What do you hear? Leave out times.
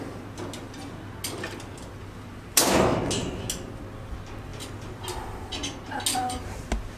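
Metal wire cage door and its latch being handled, giving sharp clicks and rattles.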